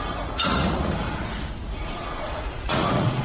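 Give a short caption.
Three separate knocks or thuds, each with a short ringing tail, over a steady low hum.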